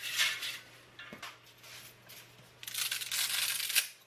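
A bundle of dry spaghetti being snapped in half by hand over a stainless steel pot, crackling as the strands break: a short burst near the start and a longer one about three seconds in.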